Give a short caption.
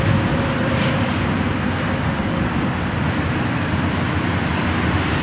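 Steady road traffic noise.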